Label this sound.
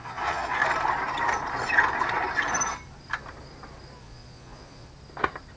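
drill rig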